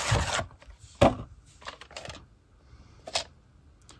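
A VHS cassette being slid out of its cardboard sleeve and handled: a brief scraping rustle at the start, then a few light plastic clicks and taps.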